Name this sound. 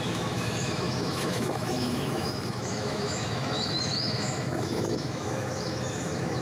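ambience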